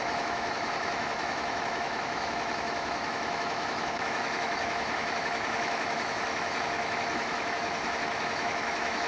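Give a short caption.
Steady mechanical running of the stopped replacement bus, a hum with a steady whine.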